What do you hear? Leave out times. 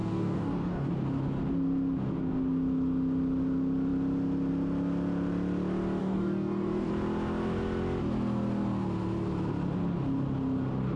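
Pro Truck race truck's engine heard from inside the cab while it runs laps. The pitch climbs steadily.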